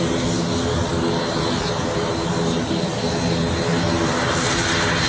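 Twin turboprop engines of an ATR 72 airliner running as it rolls along the runway: a steady propeller drone with a rushing hiss that swells slightly near the end.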